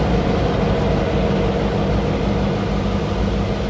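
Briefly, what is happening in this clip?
Leased GMTX diesel-electric locomotives running as they pull away down the track, their engines' steady low drone slowly fading.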